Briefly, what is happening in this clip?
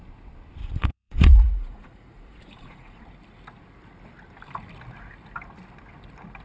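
Water splashing and lapping along a sea kayak's hull as it is paddled, with recurring stroke splashes. Several low thumps break in.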